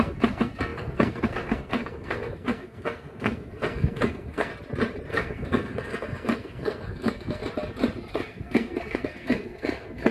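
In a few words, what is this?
drum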